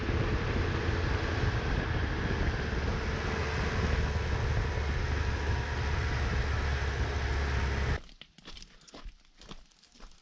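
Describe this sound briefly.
A vehicle driving along a road, heard from outside: a loud, steady rumble of engine and tyres with a rush of wind.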